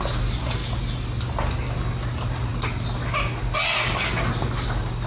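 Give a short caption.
Parrots at a feeding spot: faint scattered clicks and taps.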